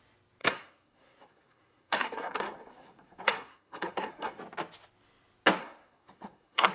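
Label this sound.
metal fittings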